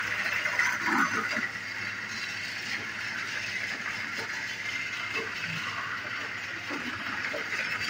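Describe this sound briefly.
Battery-powered toy train running along plastic track, its small motor and gears whirring steadily, with a few light clicks.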